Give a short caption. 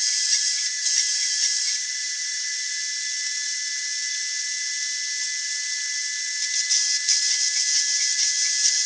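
Hobart Handler 190 MIG welder arc crackling and sizzling on steel in several separate weld runs.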